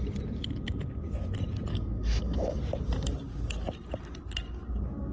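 Scattered small metal clicks and taps as the stainless steel parts of a mechanical seal, its collar and the setting clips with their cap screws, are handled and set down on the seal flange, the two sharpest close together about two and a half seconds in. A low steady rumble lies underneath.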